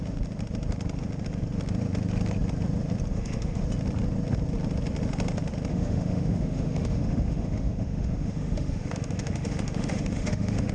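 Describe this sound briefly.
Motorcycle riding on a wet dirt road.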